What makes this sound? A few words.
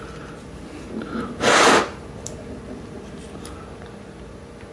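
plastic parts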